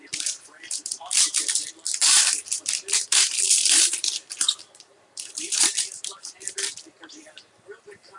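Trading-card pack wrappers being torn open and crinkled, with cards handled. It comes as a run of irregular ripping and rustling bursts, the loudest about two seconds in, with a short pause near the middle.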